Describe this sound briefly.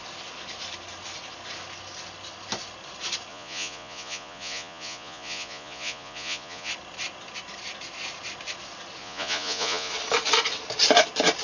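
Wet concrete patching mix being worked by gloved hands: light rubbing and scraping.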